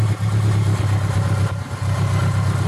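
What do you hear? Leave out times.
BMW K1200LT's inline-four engine idling steadily.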